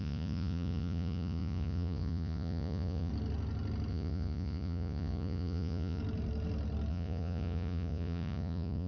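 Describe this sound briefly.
Chevy Lumina's 2.5-litre Iron Duke four-cylinder engine running loudly and mostly steadily, heard from inside the stripped car.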